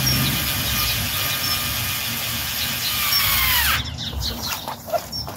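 Cordless drill-driver running steadily on the joint of a metal garden arch, its motor winding down and stopping about three and a half seconds in. Faint bird chirps sound in the background.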